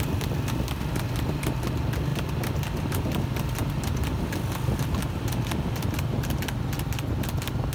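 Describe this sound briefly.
A harness horse trotting fast on asphalt while pulling a two-wheeled racing cart, its hooves clip-clopping in a rapid, even rhythm. A steady low rumble runs underneath.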